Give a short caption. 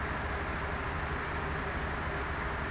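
A loud, steady engine running, with a constant low hum under a broad rushing noise.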